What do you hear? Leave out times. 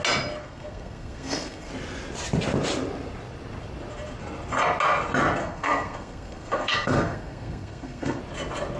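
Steel 3-point quick hitch and its pins being handled on a concrete floor: irregular metallic clanks, clinks and scrapes as the pins are pulled and the frame is lifted and turned over.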